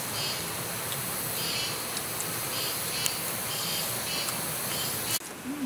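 Forest insects chirping in short repeated bursts, about one a second, over a steady background hiss; the hiss drops off suddenly about five seconds in.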